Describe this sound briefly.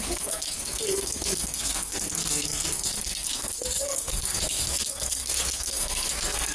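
Heavy rain falling steadily: a dense, even hiss with a fine patter of drops.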